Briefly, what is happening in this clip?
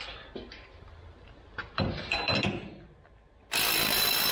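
A few handling clicks and knocks.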